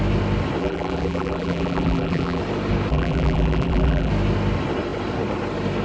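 The sailboat's inboard diesel engine running steadily at low revs, a constant low hum.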